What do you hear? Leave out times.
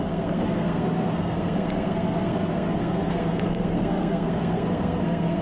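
Mercedes-Benz Citaro C2 Hybrid city bus running.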